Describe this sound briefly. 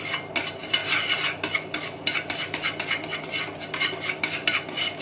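Wooden chopsticks stirring and scraping sesame seeds around a dry nonstick frying pan as the seeds are toasted. It is a continuous, quick scratching and rattling of seeds and wood against the pan, over a steady low hum.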